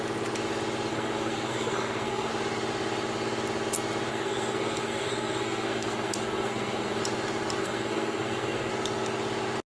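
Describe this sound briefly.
A steady machine hum with several fixed tones runs at an even level, like a motor running nearby, with a few small sharp clicks of screws and a screwdriver on the pump's metal body.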